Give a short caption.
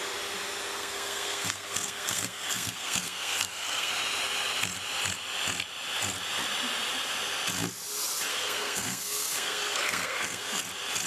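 Vacuum cleaner running with its hose nozzle held against a cat's paws and face. The motor's whine drifts up and down in pitch, and the sucking sound flutters and sputters in stretches as the nozzle is covered and uncovered.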